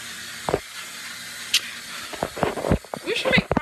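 Knocks and rubbing from a handheld phone being moved about, a single bump about a second in and a flurry of knocks in the second half, with brief fragments of voices.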